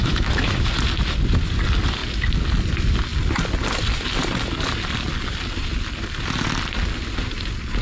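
Bicycle tyres rolling over a dirt trail: a continuous low rumble and crunch, with scattered sharp clicks and crackles from grit and twigs under the wheels.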